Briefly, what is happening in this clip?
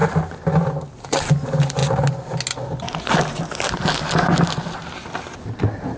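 Paper sack of dry thinset mortar crinkling and rustling as it is opened and emptied into a plastic bucket, with irregular scrapes and knocks.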